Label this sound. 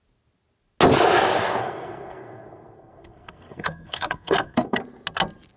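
rifle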